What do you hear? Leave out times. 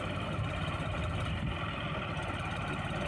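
John Deere 5210 tractor's three-cylinder diesel engine running steadily.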